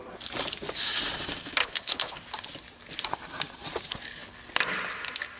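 Socket wrench working a 15 mm engine ground bolt loose on an engine block: irregular short metallic clicks and clinks.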